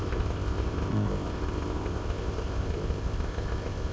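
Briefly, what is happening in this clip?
A steady low mechanical hum with several constant tones, like an engine idling, running unchanged throughout.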